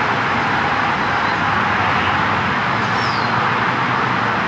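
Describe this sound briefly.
Steady outdoor background noise, an even wash with no single source standing out.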